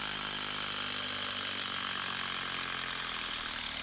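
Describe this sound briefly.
Makita 18V brushless impact driver hammering as it backs four long screws out of a log one after another.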